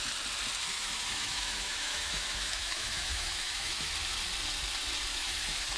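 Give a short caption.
Chicken frying in a pan, a steady sizzle.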